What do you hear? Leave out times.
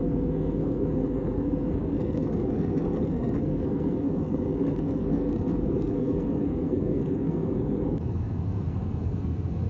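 Steady cabin noise of an Airbus A320-family airliner in flight, the jet engines and airflow heard from a window seat.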